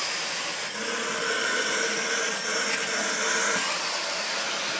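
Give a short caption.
Dyson Ball vacuum cleaner running with its hose and wand in use, a steady whooshing drone.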